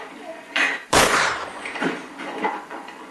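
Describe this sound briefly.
Four loud gunshots at uneven spacing, each a sharp crack that trails off, fired in a staged shootout. Voices can be heard between the shots.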